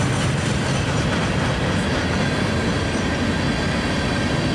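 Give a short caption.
Freight train cars (covered hoppers and tank cars) rolling steadily past, their steel wheels running on the rails, with a steady high-pitched tone over the rumble.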